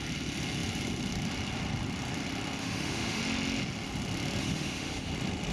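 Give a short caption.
Large radio-controlled model Spitfire's engine running steadily in flight, its pitch drifting up and down as the plane moves about the sky, with a few abrupt jumps in level.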